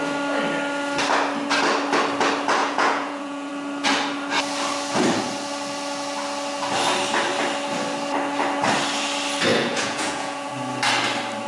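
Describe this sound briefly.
A marking pen scratching as it traces around a card pattern on sheepskin leather, with the stiff card rustling and tapping as it is handled and moved. A steady workshop hum runs underneath.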